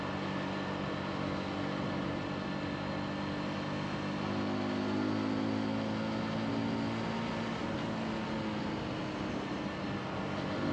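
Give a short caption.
Zontes G155 motorcycle's single-cylinder four-stroke engine running under way with the throttle held fairly steady, over a constant rush of wind and road noise.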